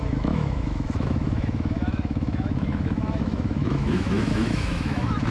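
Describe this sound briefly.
Dirt bike engine running steadily at low revs, loud and close.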